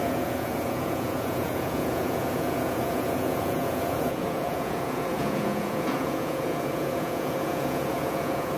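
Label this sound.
corn mill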